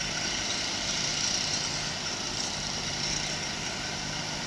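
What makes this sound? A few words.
steam locomotive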